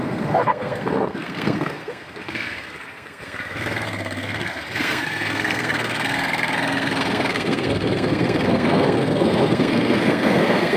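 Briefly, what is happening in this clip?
Motorcycle engine running as the bike rides over a rough dirt road, with wind noise on the microphone.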